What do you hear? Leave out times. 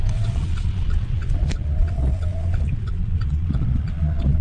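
Car cabin noise while driving on a wet road: a steady low rumble of engine and tyres.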